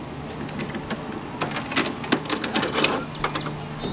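Metal clicks and clanks as the latches on the rear ramp door of an enclosed car-hauler trailer are worked open, over a steady low hum.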